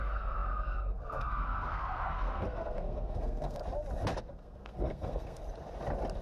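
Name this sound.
car crash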